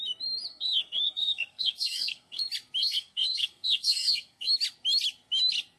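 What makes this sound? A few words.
magpie-robin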